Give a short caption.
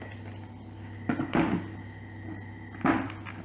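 Handling noise from hands working close to the microphone.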